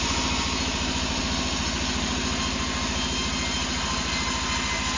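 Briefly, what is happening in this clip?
Sawmill band saw running with a steady hum, cutting sengon (albizia) timber that is fed through it by hand.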